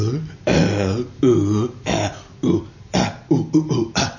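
A man's wordless vocal sounds: three drawn-out 'ooh'-like calls, then a quicker run of short vocal sounds about twice a second.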